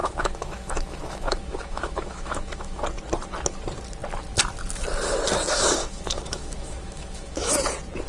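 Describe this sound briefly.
Close-miked biting and chewing of sauce-coated fried chicken: frequent crisp, irregular crunches of the fried coating mixed with wet chewing.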